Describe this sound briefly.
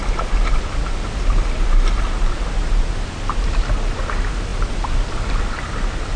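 Canoe paddle strokes in lake water.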